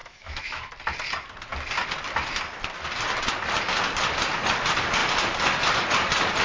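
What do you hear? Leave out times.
Loom clattering.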